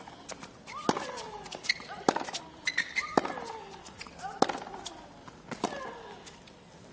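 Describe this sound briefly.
A long tennis rally on a hard court.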